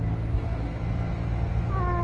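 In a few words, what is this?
cat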